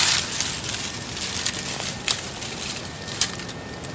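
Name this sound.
leaves rustling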